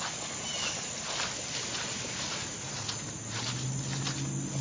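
Steady high-pitched insect chorus, with scattered soft clicks and a low steady hum that comes in about three seconds in.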